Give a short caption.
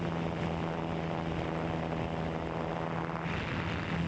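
R/C Super Cub model airplane's motor and propeller droning steadily, heard from a camera on board, with wind rushing past.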